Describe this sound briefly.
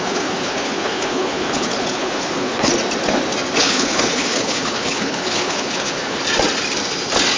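Diesel locomotive passing close at low speed, its engine running under a steady rumble of wheels on rail.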